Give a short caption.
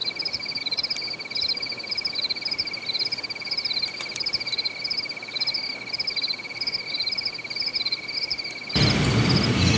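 Night-time insect chorus.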